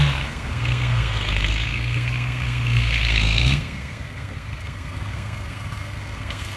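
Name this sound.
dump truck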